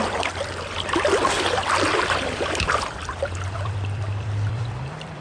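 Creek water rushing and babbling around a wading angler, with scattered light clicks from a spinning reel being cranked through a retrieve. A low hum runs underneath and steps up in pitch near the end.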